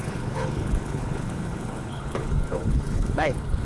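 Toyota Innova engine idling with a low, steady hum, heard with the bonnet open, and a light knock about a second in.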